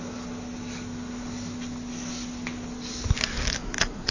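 A steady hum with a single held tone, then, about three seconds in, a short run of rustles and knocks as the handheld phone is moved about.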